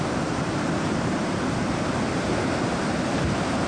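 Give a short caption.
Ocean surf breaking.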